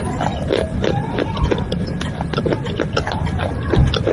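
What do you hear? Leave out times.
Close-miked chewing of broken baked-clay pot shards.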